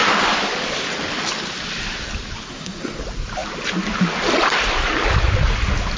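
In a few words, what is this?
wind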